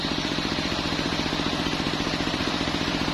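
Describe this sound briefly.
Homemade circular-saw sawmill, its blade belt-driven by a single-cylinder stationary diesel engine, running steadily while ripping a coconut-wood log into planks.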